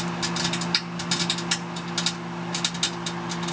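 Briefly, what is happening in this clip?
Microwave oven running with a steady mains hum while a vacuum tube inside arcs.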